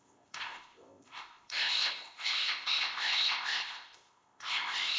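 Small ATV's electric starter cranking the engine in three tries: a short one, a long one, then a third, without the engine catching.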